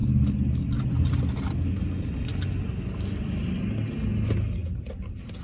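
Low steady hum of a car idling, heard from inside the cabin, with scattered small clicks and rustles from eating out of foil wrappers. The hum fades about five seconds in, and there is one sharp click near the end.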